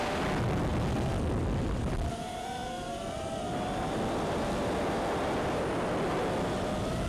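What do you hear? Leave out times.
Onboard audio of a 5-inch FPV racing quadcopter: its four T-Motor F40 III 2306 brushless motors and propellers whine in several tones that glide up and down with the throttle, over a heavy rushing noise.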